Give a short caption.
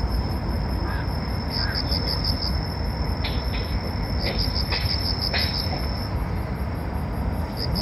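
Insects singing.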